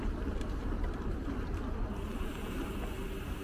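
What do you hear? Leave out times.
Wind buffeting the microphone of a camera riding on a moving bicycle: a steady low rumble with a faint tone that drifts slowly in pitch.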